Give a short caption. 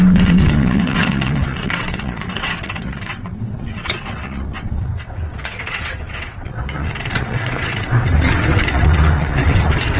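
Jeweller's rolling mill turning, its gears clicking and ticking as a thin gold wire passes through the grooved steel rollers. The machine grows louder.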